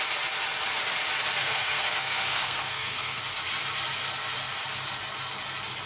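Water poured into a hot stainless steel pan of ghee-roasted broken wheat sizzles loudly as it hits the hot ghee. It makes a steady hiss that slowly eases.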